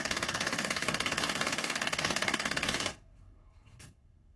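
Front-loading cassette mechanism of a 1985 Hitachi VT-88 VCR knocking very loudly in a rapid, even clatter as it tries to move the cassette housing at power-on, stopping suddenly about three seconds in, with a faint click near four seconds. The clatter is the sign of a slipping gear: the repairer finds the loader's bevel gear skipping.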